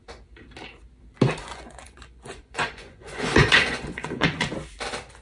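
A deck of oracle cards shuffled by hand: a run of quick card clicks and flicks, with a sharp tap about a third of the way in and a louder one a little past halfway, followed by the densest stretch of shuffling.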